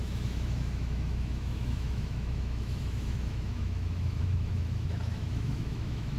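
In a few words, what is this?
auto rickshaw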